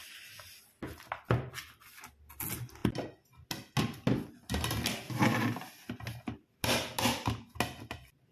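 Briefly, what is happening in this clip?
Paper tissue rubbing along a steel knife blade.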